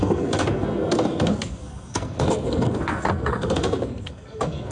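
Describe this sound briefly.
Skateboard rolling back and forth on a mini ramp: a continuous wheel rumble broken by repeated sharp clacks and knocks of the board and trucks.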